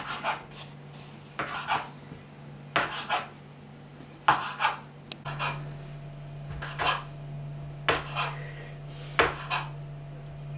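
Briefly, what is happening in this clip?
Kitchen knife slicing through rolled-up homemade noodle dough and striking the cutting board.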